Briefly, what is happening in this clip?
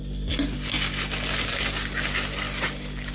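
Tissue paper crinkling and rustling as a cardboard mailer box is opened and a tissue-wrapped package is lifted out.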